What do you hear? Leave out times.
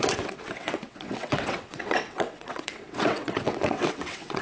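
Cardboard crinkling and rustling with irregular sharp clicks and tearing-like scrapes, as the outer cardboard cover of an advent calendar box is worked loose and pulled off.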